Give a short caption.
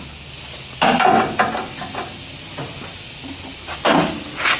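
Scattered metal clinks and knocks as the tie rod end is fitted to the steering knuckle.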